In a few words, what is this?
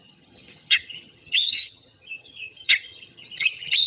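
magpie-robin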